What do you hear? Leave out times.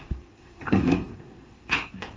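Irregular knocks and clatter of hands-on work as sheets of aluminium flashing are fitted and screwed over a wooden frame, over a steady low hum.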